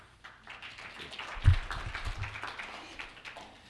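Audience applauding, dying away toward the end, with a single low thump about one and a half seconds in.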